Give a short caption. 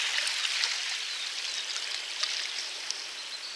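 Small waves washing onto a pebble beach.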